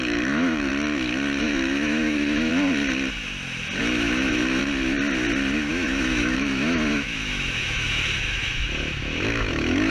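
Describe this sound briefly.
Dirt bike engine under hard riding, its note rising and falling over and over as the throttle is opened and rolled off through the gears.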